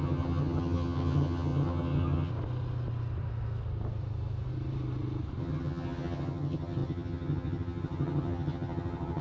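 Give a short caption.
Yamaha MT-25's 250 cc parallel-twin engine running through an SC-Project slip-on exhaust at a steady cruise, the note drifting only slightly.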